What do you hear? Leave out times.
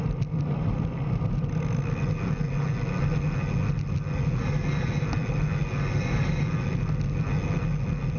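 Steady rumble of wind on the microphone and tyre noise from the road, picked up by a camera mounted on a road bike while riding.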